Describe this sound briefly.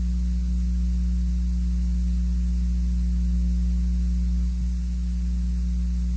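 Steady electrical mains hum with a faint static hiss on the audio feed, an audio fault that the host blames on a crinkled-up cord.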